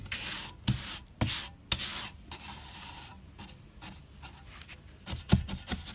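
Steel brick trowel scraping through and working a pile of freshly mixed lime mortar on a hard surface: a series of irregular gritty scrapes, with a few sharper clicks near the end.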